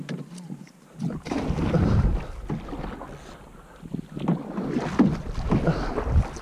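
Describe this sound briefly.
Water splashing and sloshing around a canoe as a hooked carp thrashes at the surface beside it, coming in uneven surges.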